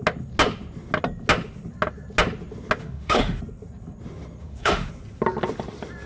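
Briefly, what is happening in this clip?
Dead blow hammer striking a seal installer tool, driving the right-hand axle shaft seal into the aluminum case cover of a GM 4T40E/4T45E transaxle.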